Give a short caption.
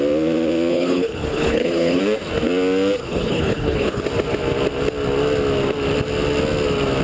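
Two-stroke dirt bike engine under way.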